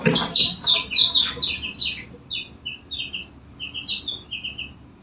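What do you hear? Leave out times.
Baby chicks peeping.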